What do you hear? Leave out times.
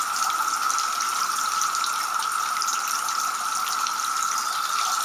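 Two-tier garden fountain running, water splashing and trickling steadily from the upper bowl into the lower basin.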